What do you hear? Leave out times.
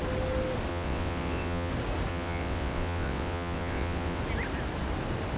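Steady outdoor valley ambience: a breezy, rumbling noise bed with a faint high steady insect trill, and a handful of brief, faint bird chirps scattered through it.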